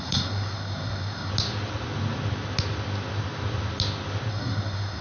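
Four sharp clicks, evenly spaced about 1.2 seconds apart, over a faint low hum. The sound cuts off abruptly near the end.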